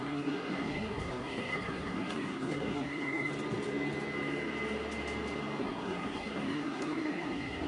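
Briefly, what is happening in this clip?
A Sanitaire SC886 commercial upright vacuum running steadily, with a constant high motor whine, as it is pushed back and forth over carpet.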